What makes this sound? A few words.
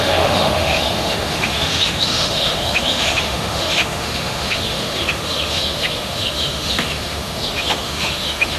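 airplane, birds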